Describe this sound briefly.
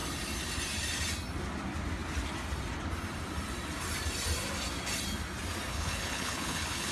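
Freight train of tank cars rolling past, wheels rumbling on the rails with high-pitched wheel squeal that comes and goes in stretches.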